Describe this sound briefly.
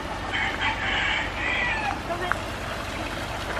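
Steady outdoor background noise.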